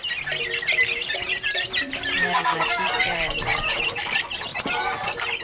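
Several backyard chickens clucking, with short overlapping calls throughout.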